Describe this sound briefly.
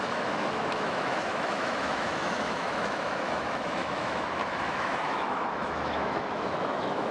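Scania R580 tractor unit with its V8 diesel, pulling a trailer past at close range: a steady mix of engine and tyre noise.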